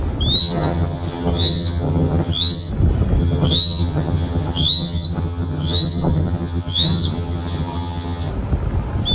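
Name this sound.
hawk chick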